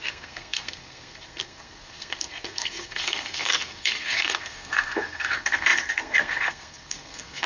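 Small metal clicks and clinks of a wire 1-2-3 fishing rig's spinner blades, swivels and snap clips being handled: a few light ticks, then a busy run of jingling clinks from about two seconds in.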